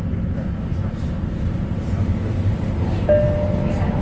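Tyne and Wear Metrocar running along the track, heard from inside the car: a steady low rumble of wheels on rails, with a brief steady whine coming in near the end.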